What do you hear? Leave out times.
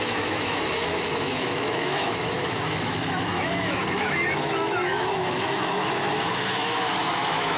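A pack of IMCA Modified dirt-track race cars running laps with their V8 engines at full race pace. Several engines rise and fall in pitch at once as the cars go into and out of the turns, with a constant engine drone throughout.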